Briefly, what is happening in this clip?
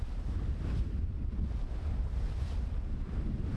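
Strong wind buffeting the microphone, a steady low rumble, over the rush of the sea aboard a sailboat.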